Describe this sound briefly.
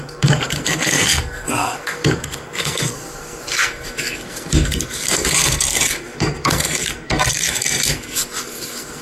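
Hand work on a glass tile wall: a utility knife blade scraping along the joints between glass tiles, with irregular clicks and taps of the tools against the tile and short bursts of scraping.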